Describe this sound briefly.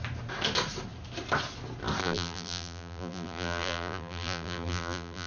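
Paper paint swatch cards being handled and pressed by hand onto a plywood cabinet front: a string of light, irregular rustles and taps.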